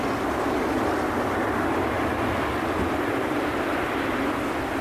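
Boeing 777 freighter's jet engines running steadily as the airliner taxis: an even, unchanging roar, heard from a distance.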